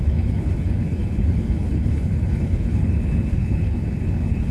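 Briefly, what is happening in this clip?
Jet airliner taking off, heard from inside the cabin: a steady, loud low rumble of the engines at takeoff power and the wheels rolling on the runway, carrying on into the climb after liftoff. A faint, steady high whine runs through it.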